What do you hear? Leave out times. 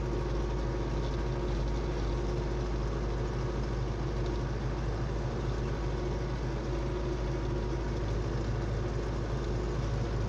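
Four-cylinder diesel engine of an MTZ-82 tractor running steadily under load, heard from inside the cab while it pulls a combination cultivator across a field. The drone holds an even pitch and level throughout, with no revving.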